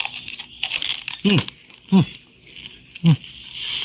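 Crisp roast pork belly crackling crunching as it is bitten and chewed, a cluster of sharp crunches about a second in. Three short, low, falling vocal sounds follow at intervals.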